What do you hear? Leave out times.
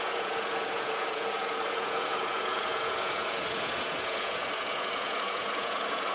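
Toyota Camry 2.4-litre VVT-i four-cylinder engine idling steadily with the bonnet open, heard close up in the engine bay. It runs smoothly with no bad sounds: a healthy engine at about 100,000 miles.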